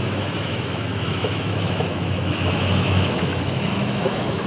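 Steady low rumble of passing vehicles with a constant low hum.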